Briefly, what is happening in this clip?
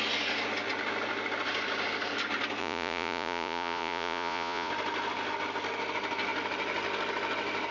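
Tractor's diesel engine running steadily, heard close from the driver's seat.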